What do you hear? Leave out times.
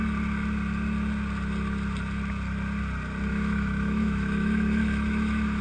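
ATV engine running steadily under way.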